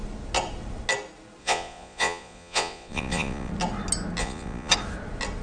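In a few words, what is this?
clock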